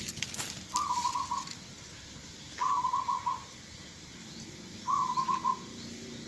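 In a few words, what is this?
bird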